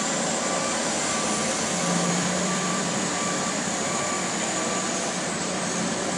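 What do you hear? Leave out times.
Large diesel engines of mining machines, a hydraulic excavator and a haul truck, running steadily and loudly while the truck is loaded. A short beep repeats at an even pace through most of the first two-thirds.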